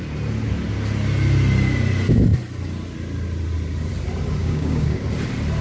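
A steady low engine rumble, like a motor vehicle running nearby, with one brief louder sound about two seconds in.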